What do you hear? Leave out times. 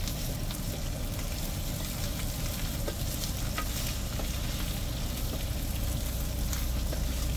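Ground pork, chorizo and chicken sizzling in an electric skillet while a plastic meat chopper stirs and breaks up the meat.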